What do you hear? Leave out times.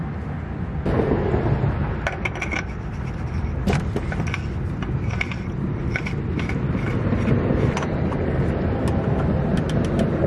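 Oil filter housing cap with its new cartridge filter being threaded back onto the engine and tightened with a socket tool, making scattered scrapes, knocks and small clicks.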